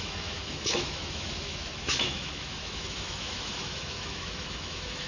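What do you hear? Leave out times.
Automatic round-bottle sticker labeling machine running with a steady low hum.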